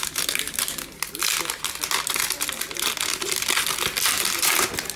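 Foil wrapper of a Panini Mosaic Fast Break basketball card pack crinkling and crackling as it is torn open by hand, loudest about four seconds in.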